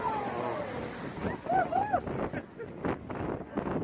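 Geyser eruption: a steady rush of steam and falling water mixed with wind on the microphone. A long whoop trails off at the start and two short whoops come about halfway through.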